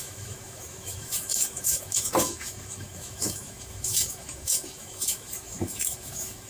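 Close-up eating sounds of a person chewing saba bananas: scattered short wet clicks and lip smacks, the loudest about two seconds in, with the soft handling of a banana peel as she peels the next one.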